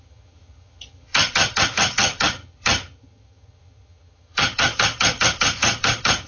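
Sharp knocks in quick succession, about five a second: a run of six, a single knock, then a longer run of about eleven, as an old AirDog diesel lift pump is struck by hand. The pump stays dead under battery power.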